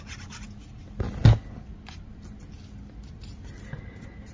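Hands handling and pressing paper scraps on a table: faint rustling and small clicks, with one sharper knock about one and a half seconds in.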